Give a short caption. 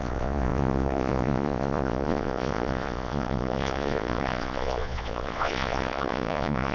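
Shallow sea water sloshing and splashing as a person wades through it, in swells that come and go, with small waves lapping and wind on the microphone.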